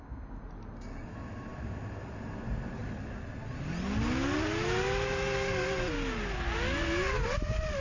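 Quadcopter's electric motors and propellers, heard up close from the craft itself: a low hum starts about a second in, then about four seconds in the motors spin up with a whine rising in pitch, which then wavers up and down as the throttle is worked. A few sharp knocks come near the end as the craft shifts on the ground.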